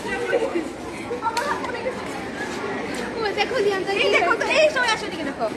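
Several girls' voices talking at once in indistinct chatter, busier in the second half.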